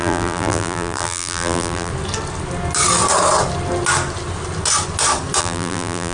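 Metal spatula scraping and knocking against a metal pan while stirring a cauliflower and egg mixture, about six strokes with one longer scrape in the middle and three quick ones near the end. A steady faint sizzle of the frying food runs underneath.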